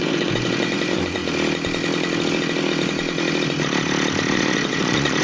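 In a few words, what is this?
brush cutter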